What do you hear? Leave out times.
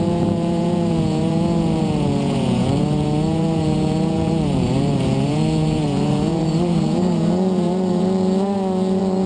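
DJI F450 quadcopter's four brushless motors and propellers whining, heard close from the onboard camera.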